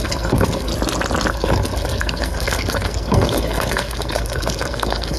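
Thick meatball curry simmering and bubbling in a nonstick pan, with scattered soft taps and scrapes as a silicone spatula turns the meatballs in the gravy.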